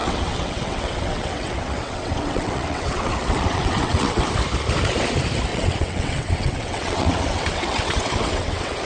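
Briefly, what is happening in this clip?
Small sea waves washing and splashing over shoreline rocks in a steady wash, with wind buffeting the microphone.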